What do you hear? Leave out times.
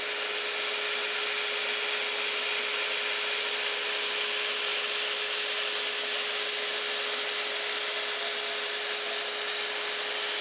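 Belt grinder running with a steady hum and a continuous hiss as a large Bowie knife's steel edge is held against the slack section of its abrasive belt to sharpen it.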